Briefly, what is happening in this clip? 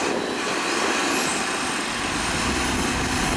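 Excavator diesel engine and hydraulics working under load, a steady mechanical din. The engine's low hum swells several times, with faint metallic clicks and squeals over it.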